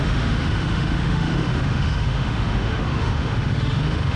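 Steady street traffic noise, a continuous low rumble of passing motor vehicles.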